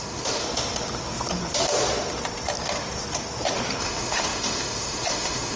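Irregular sharp clicks and taps of small hard objects handled on a tabletop, one much louder about one and a half seconds in.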